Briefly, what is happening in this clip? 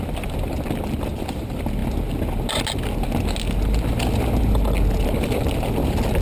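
Onboard sound of a vehicle moving over a rough gravel track: a low rumble that swells and fades.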